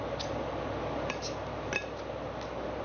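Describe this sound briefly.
Metal spoon and chopsticks clinking against a ceramic rice bowl while stirring and scooping rice: about six separate sharp clinks over a steady background hiss.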